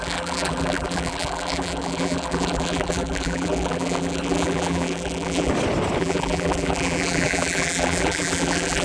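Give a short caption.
Twin WDG-3A ALCO diesel locomotives' 16-cylinder engines running as they haul a train slowly past. The sound grows steadily louder as they draw near.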